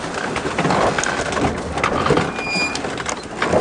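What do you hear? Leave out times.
Wind and waves rushing and splashing against a small sailboat's hull as it sails close-hauled into a choppy sea, with scattered clicks and knocks.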